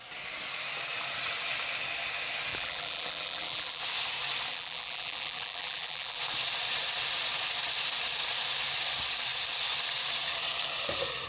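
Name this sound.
frying food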